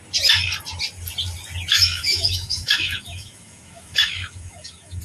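Grey francolins (teetar) calling: four short, sharp calls about a second apart, with fainter chirps between them.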